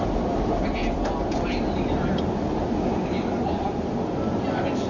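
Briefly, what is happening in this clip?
Electric REM light-metro train running on elevated track, heard from on board: a steady rumble of wheels and running gear on the rails.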